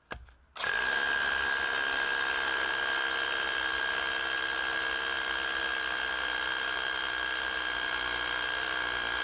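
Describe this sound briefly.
Rebuilt hammer drill with a Bosch brushless motor drilling into a concrete slab.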